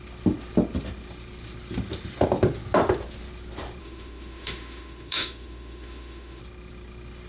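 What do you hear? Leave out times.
Wire cutters snipping the thin wire bands off bunches of dry twig broom bristles: a dozen or so scattered sharp clicks at irregular intervals, with rustling of the stiff twigs as they are handled.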